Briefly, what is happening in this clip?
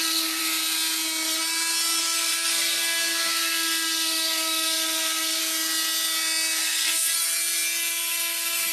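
Oscillating multi-tool with a carpet-knife blade tack-welded on at 90 degrees, running with a steady buzz as it slices through a wet car tire's sidewall.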